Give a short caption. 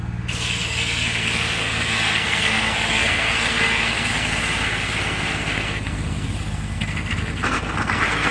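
Old Belsaw circular sawmill running off a tractor's PTO, the engine holding a steady drone throughout.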